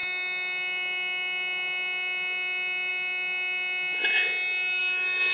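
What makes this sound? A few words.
warning buzzer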